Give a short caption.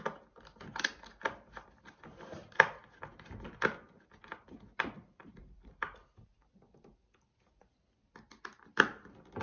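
Small plastic clicks and knocks as AA-size cells and their retaining strap are handled in a TDK A73 boombox's battery compartment.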